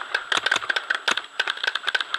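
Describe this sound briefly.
Paintball markers firing many sharp shots, singly and in quick strings, some loud and close and others fainter, with distant shouting behind them.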